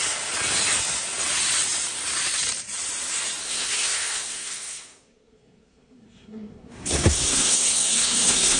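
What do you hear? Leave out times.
CNC fiber laser cutting sheet metal: a steady hiss of assist gas jetting from the cutting-head nozzle, with fine crackling from the cut.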